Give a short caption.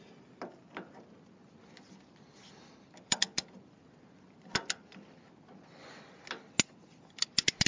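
Sharp metal clicks and clinks of a gland nut wrench and ratchet handle being fitted and worked on a hydraulic cylinder's gland nut. The clicks come in small groups.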